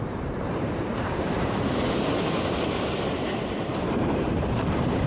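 Ocean surf breaking and washing up the beach, with wind rumbling on the microphone. The wash swells from about half a second in and is loudest near the end.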